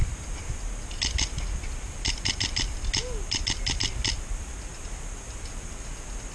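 Airsoft rifle firing quick semi-automatic shots: three strings of sharp clicks, two, then four, then about seven in a row. A low thump just before the first shots.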